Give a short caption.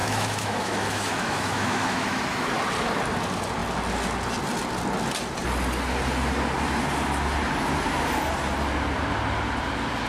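City street traffic: cars and other motor vehicles passing on the road, a continuous rumble whose low end rises and falls as vehicles go by.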